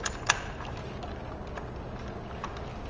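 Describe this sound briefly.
Irregular clicks and taps of hands working the fittings at the joint between two LED display panels as the panels are fastened together.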